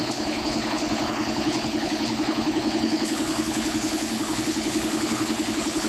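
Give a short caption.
Air compressor running steadily, with a low hum, under the hiss of a gravity-feed spray gun spraying finish.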